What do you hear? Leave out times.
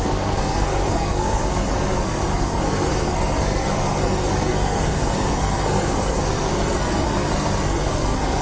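Cessna 172SP's four-cylinder Lycoming engine and propeller running steadily on final approach, heard from inside the cockpit as a constant low drone mixed with rushing airflow noise.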